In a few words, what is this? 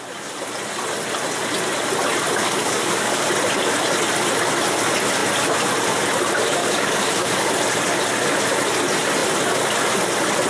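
aquarium water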